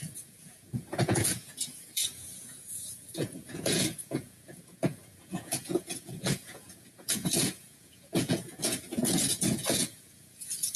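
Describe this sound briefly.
Small hard-plastic toy figures clattering and knocking together as they are rummaged through and moved about, in irregular spells of rattling with short pauses.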